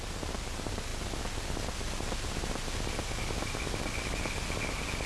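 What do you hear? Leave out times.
Hiss and dense crackle from a worn old optical film soundtrack, with no speech.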